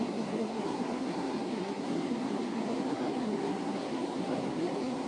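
Steady running noise inside a Kochi Metro train coach while the train is moving.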